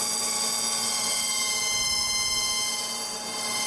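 Thin aluminum hard-drive platter ringing with a steady high-pitched squeal as a lathe tool takes a facing cut across it, stripping the magnetic coating off the disk.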